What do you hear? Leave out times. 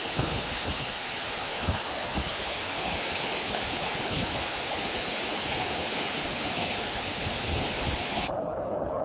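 Steady rushing of a waterfall pouring into a rock pool.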